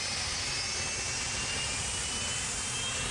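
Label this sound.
jet engine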